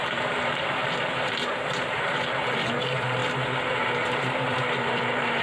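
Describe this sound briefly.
Electric hand blender running steadily with its blade submerged, blending liquid cake batter of milk, oil and sugar: a steady motor hum under a whirring wash of churned liquid.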